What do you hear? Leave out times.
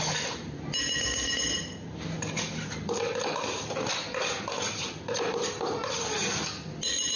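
A metal spoon scraping mascarpone out of a plastic tub and knocking and clinking against a glass mixing bowl as the cheese is dropped into cake batter, in irregular scrapes and taps.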